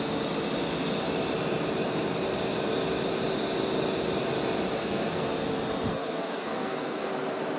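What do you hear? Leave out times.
Steady machinery hum and hiss in a machine shop, with a constant tone running through it.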